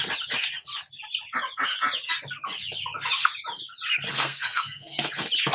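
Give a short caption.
A small flock of Rhode Island Red hens clucking and calling continuously as they feed.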